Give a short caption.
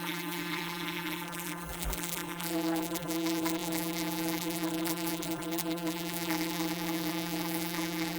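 Mini Skywalker RC plane's electric motor and propeller droning steadily as heard from on board.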